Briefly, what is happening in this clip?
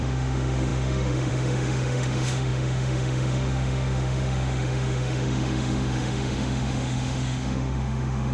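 Kubota LX2610 compact tractor's three-cylinder diesel engine running steadily while its front loader works gravel, a constant hum with no break.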